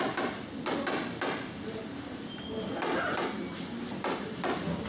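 Chalk on a blackboard: a series of sharp taps and short scratches as lines and letters are written, in bunches with short pauses between.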